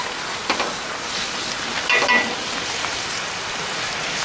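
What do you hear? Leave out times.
Tomato slices, shallots and green peppercorns sizzling in hot oil in a large aluminium pot while chopsticks stir them.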